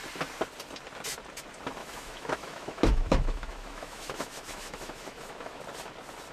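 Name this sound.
rain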